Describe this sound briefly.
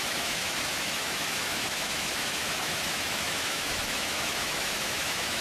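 Heavy rain pouring down: a steady, even hiss with no breaks.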